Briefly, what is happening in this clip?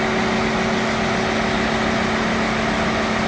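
Heavy diesel truck engines at a concrete pour, from the mixer and pump trucks, running with a steady hum at constant revs.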